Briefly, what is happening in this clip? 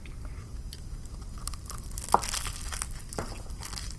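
Close-up eating sounds: a bite into a black bean patty sub sandwich.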